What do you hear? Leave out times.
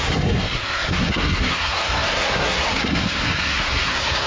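Small waterfall pouring over rock and splashing into a pool, a steady rushing, with wind buffeting the microphone in irregular low gusts.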